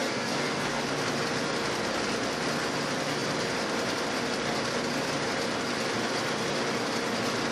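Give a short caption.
Factory machinery, a bank of bobbin-winding machines winding plastic tape, running with a steady, loud mechanical noise and a faint low hum.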